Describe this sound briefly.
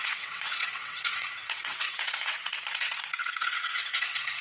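Plastic balls rolling round a plastic spiral funnel and dropping into a plastic toy bin: a dense, continuous clatter.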